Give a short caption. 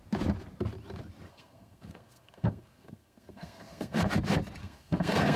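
Wooden knocks and thumps with upholstery rustling as a camper's fold-out plywood bed boards and seat cushions are packed away.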